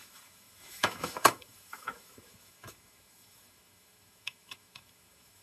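A small screwdriver and metal parts handled on a tabletop: a quick cluster of clicks and rattles about half a second in, then a few light, sharp clicks near the end.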